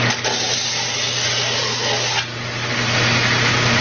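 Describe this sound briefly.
Vertical belt sander running with a steady motor hum while a wooden radio cabinet panel is pressed against the abrasive belt.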